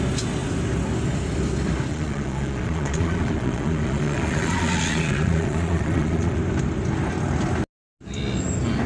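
Steady cabin noise inside a moving coach: the Hino RK8 R235's diesel engine drone mixed with road rumble. The sound cuts out completely for a moment about eight seconds in.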